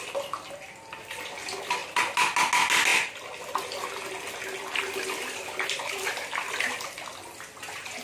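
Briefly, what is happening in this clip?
Tap water running and splashing into a large steel basin.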